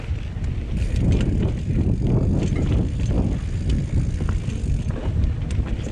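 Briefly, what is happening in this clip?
Banshee Spitfire mountain bike rolling over rocky slickrock singletrack: tyres rumbling, with sharp clicks and rattles from the bike.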